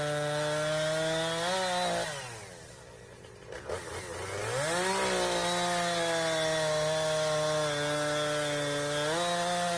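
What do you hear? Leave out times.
Husqvarna two-stroke chainsaw bucking a log into rounds: three long cuts at full throttle, the engine note dipping under load and climbing as each cut breaks through. Between cuts it drops back to idle.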